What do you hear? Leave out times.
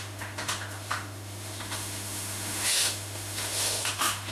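A cat eating from its food bowl: irregular crunching clicks and bowl clinks.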